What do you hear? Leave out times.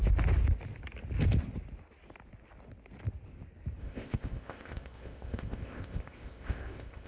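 Camera microphone rubbing and bumping against clothing during a horseback ride.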